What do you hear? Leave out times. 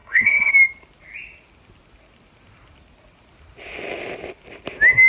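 Whistling: a short tune of clear, high whistled notes in two phrases. The first phrase has a long note and a short rising one. After a breathy rustle.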